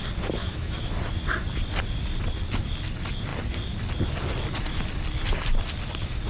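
Steady, high-pitched insect chorus, with scattered light footsteps and taps and one louder knock about five and a half seconds in.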